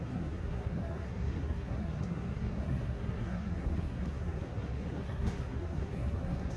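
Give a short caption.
Steady low drone of a commercial kitchen's ventilation and equipment, with a few faint light clicks.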